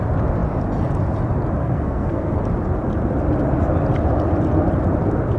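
Airliner jet engines heard from a distance, a steady low rumble with no change in level.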